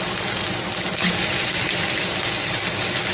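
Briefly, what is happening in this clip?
Seasoned chicken drumsticks searing in hot olive oil in a stainless steel skillet: a steady sizzle with scattered crackles, browning the outside of the meat.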